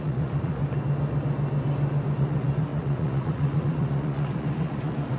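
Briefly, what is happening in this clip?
A steady low engine drone with a fast, even pulsing beat.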